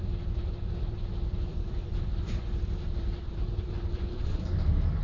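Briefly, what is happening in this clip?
Optare Solo bus heard from inside the saloon, its diesel engine running with a steady low hum and rumble.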